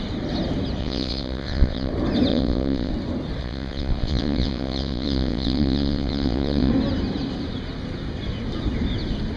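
Many small birds chirping continuously, short quick calls overlapping, over a low steady outdoor rumble, with a single sharp knock about one and a half seconds in.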